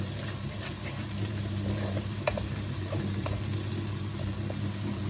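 Onions and cumin frying in a wok, stirred with a wooden spatula that scrapes and taps against the pan a few times, over a steady low hum.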